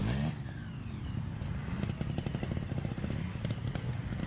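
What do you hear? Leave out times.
Trials motorcycle engines ticking over and blipping as riders climb a steep, rooty section.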